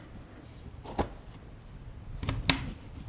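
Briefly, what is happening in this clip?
Irregular clicks and taps of a ring spanner and small metal parts being worked on a pit bike's rear brake master cylinder and pedal linkage, with a few short scrapes.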